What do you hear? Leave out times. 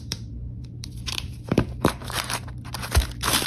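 Sharp clicks and snaps as a plastic L.O.L. Surprise ball is handled and opened.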